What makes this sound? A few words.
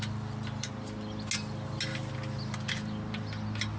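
hand tools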